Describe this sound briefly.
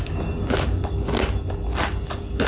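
Close-up chewing of a crisp fried papad snack.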